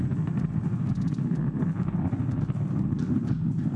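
Falcon 9 first-stage Merlin engine running its landing burn, heard through the booster's onboard camera: a steady deep rumble as the stage slows through the last seconds before touchdown.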